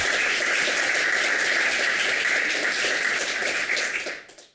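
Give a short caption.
Audience applauding.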